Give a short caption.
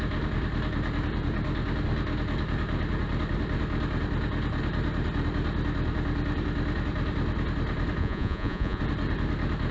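1979 Honda CB750 DOHC's air-cooled inline-four engine idling steadily.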